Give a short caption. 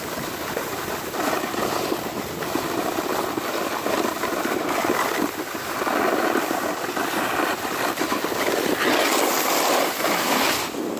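Snowboard sliding over packed, groomed snow.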